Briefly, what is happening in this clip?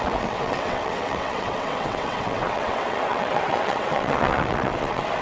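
Indian Railways passenger train running at speed: a steady rush of wheel and rail noise.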